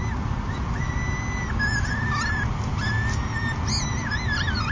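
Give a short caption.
Peregrine falcon chicks calling while an adult feeds them.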